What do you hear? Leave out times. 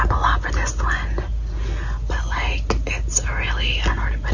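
Soft close-up whispering, with a few sharp clicks scattered through it.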